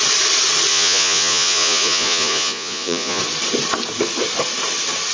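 Fresh milk poured from a bottle into a hot steel pot of ghee-toasted vermicelli, hissing and sizzling loudly as it hits. The hiss eases about two and a half seconds in and goes on more quietly, with small crackles.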